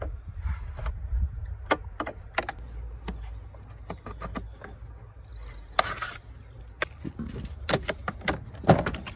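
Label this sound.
hand tools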